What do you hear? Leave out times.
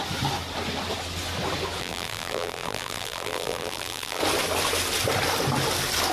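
Rice being washed by hand in a large steel tub, with water from a hose running in: steady splashing and sloshing as hands churn the rice.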